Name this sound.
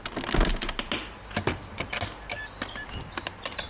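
knocks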